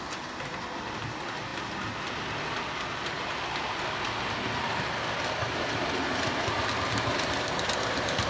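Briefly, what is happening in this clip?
OO gauge model train running on the track: a rake of Accurascale CEMFLO cement tank wagons rolling along with a steady rumble and rapid clicking of wheels over the rail.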